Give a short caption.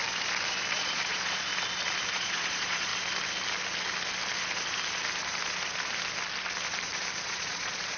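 Audience applauding steadily, a dense even clapping that holds throughout.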